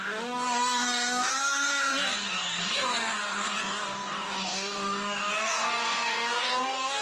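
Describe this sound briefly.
Several remote-control racing powerboats running flat out together, their motors making an overlapping, high-pitched drone that keeps rising and falling in pitch as the boats speed up, turn and pass.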